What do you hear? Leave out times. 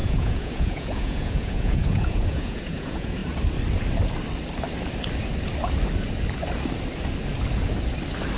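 Wind noise on the microphone over open water: an uneven low rumble, with a faint steady high hiss and a few small clicks.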